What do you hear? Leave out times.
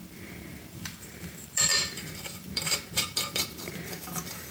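Mostly near silence.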